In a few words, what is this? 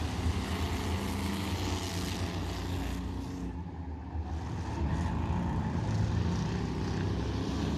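pickup truck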